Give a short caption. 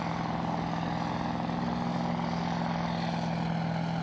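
Semi truck's diesel engine working hard under load while pulling a sled, with a high turbo whistle climbing and holding.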